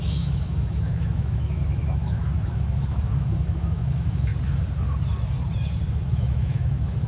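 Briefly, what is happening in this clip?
Outdoor ambience.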